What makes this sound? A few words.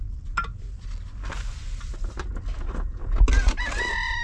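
rooster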